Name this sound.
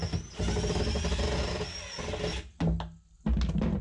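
cordless drill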